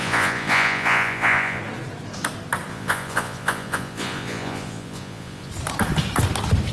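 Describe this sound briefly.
Table tennis ball clicking.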